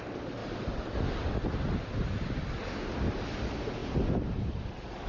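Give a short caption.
Ocean surf breaking and washing against jetty rocks, with strong wind buffeting the microphone.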